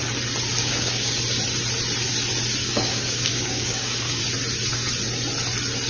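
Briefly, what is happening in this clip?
Samosas deep-frying in hot oil in a pan.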